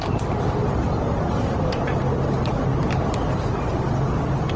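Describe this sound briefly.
Plastic Meccano parts clicking and clacking as they are handled and fitted together, and a plastic nut worked with a plastic spanner.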